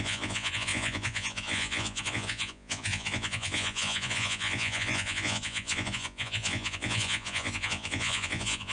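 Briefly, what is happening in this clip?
Continuous fast typing on a Mode SixtyFive mechanical keyboard fitted with Marshmallow keycaps.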